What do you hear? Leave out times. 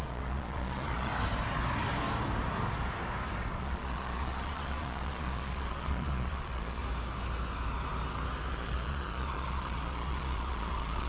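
Semi truck's diesel engine idling steadily, a low hum throughout.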